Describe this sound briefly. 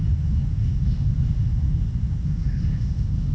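Steady low outdoor rumble, with faint short high chirps of birds now and then.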